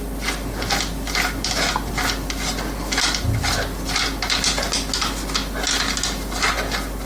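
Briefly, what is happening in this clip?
M1 Garand gas cylinder lock being unscrewed by hand from the barrel: a run of faint, irregular metallic clicks and ticks as the threaded steel parts turn against each other.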